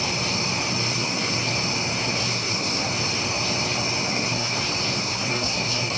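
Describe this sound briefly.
Steady chorus of night-singing insects: several high, even trills at different pitches overlapping without a break.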